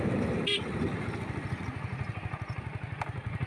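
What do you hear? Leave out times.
Motorcycle engines running at low speed.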